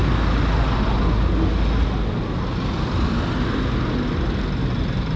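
Road traffic noise: an even hiss of engine and tyre noise from a passing vehicle, with a heavy low rumble that eases about two seconds in.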